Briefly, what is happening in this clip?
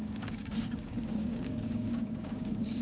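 Vehicle engine running, heard from inside the van's cabin as a steady hum over a low rumble, with a few light clicks.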